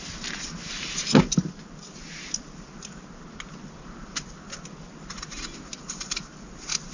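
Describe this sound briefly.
Kitchen knife paring and slicing a potato over a plastic cutting board.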